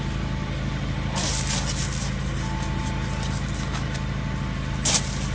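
A vehicle engine idling steadily, with two short bursts of hiss, about a second in and again about four and a half seconds in.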